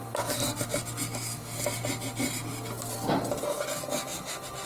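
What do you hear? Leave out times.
Paper and cardstock being handled and rubbed by hand on a work surface.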